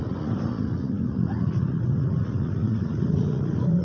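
Steady low rumble of an engine running, its pitch drifting slightly up and down.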